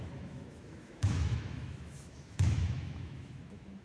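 A basketball bounced twice on a wooden sports-hall floor, slow deliberate bounces about a second and a half apart, as a player's routine at the free-throw line before the shot. Each bounce is a low thud that rings on briefly in the hall.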